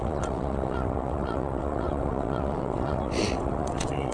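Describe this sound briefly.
Steady wind rumble on the microphone.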